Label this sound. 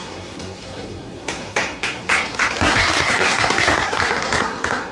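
applause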